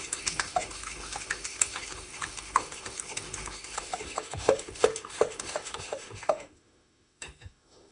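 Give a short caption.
Metal wire balloon whisk beating eggs and sugar in a glass bowl: a fast, steady scraping of wires against the glass with many sharp clicks.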